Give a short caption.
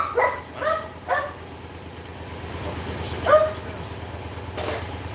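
A dog barking in short, sharp barks.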